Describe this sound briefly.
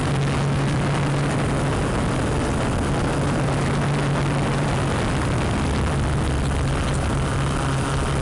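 Yuneec Typhoon Q500 quadcopter's motors and propellers running, a loud steady whir with a low hum that swells and fades a few times.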